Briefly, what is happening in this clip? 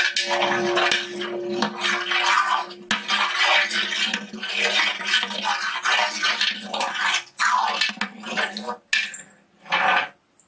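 Metal utensil stirring and scraping in a large cooking pot.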